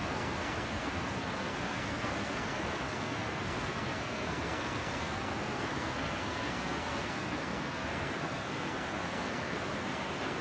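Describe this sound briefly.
The Partnach river rushing through its narrow rock gorge.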